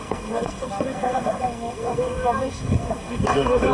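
A softball bat hitting a slowpitch softball: one sharp crack about three and a half seconds in, over players' voices.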